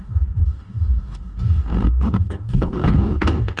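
Nitrile-gloved hand rubbing and sliding over a leather car seat, in a series of short scratchy strokes in the second half, over an uneven low rumble.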